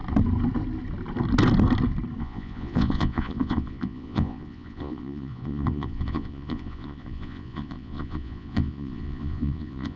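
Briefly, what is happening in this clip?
Sailing dinghy under way: water rushing and slapping along the hull with wind on the microphone, and frequent sharp knocks from the boat.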